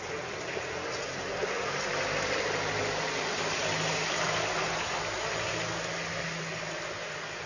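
A motor vehicle's engine running close by on the street, a steady hum that grows somewhat louder through the middle, over general outdoor noise.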